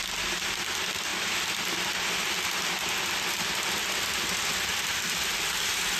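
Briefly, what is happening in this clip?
N-gauge model trains running on the layout track, among them a KATO E235 series 1000 15-car set: a steady rushing hiss of small wheels on rail with a low hum underneath.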